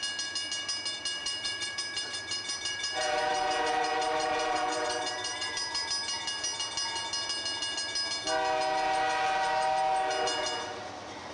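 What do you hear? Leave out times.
Canadian Pacific Holiday Train locomotive's air horn sounding four blasts, the first and last longest.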